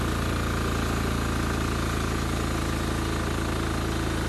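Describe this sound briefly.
Engine of a homemade bandsaw sawmill running with a rapid rattle.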